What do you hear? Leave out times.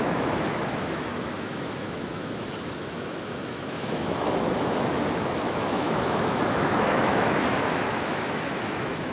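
Ocean surf breaking on a beach, a continuous wash of waves that swells louder a few times and eases between, with some wind on the microphone.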